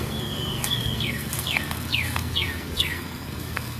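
A bird singing a run of about eight or nine clear whistled notes, each sliding down in pitch, about two a second, the later notes steeper and shorter. Under it is a steady low hum.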